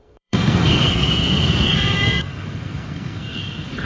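Loud outdoor background noise that cuts in after a brief silence, with a steady high tone over it for about two seconds; at about two and a half seconds the tone stops and the noise drops to a lower, steady level.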